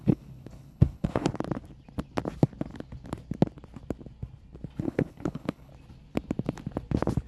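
Handling and movement noise: a run of irregular clicks, taps and a few dull knocks as someone moves around in a car's passenger footwell while holding the recording phone.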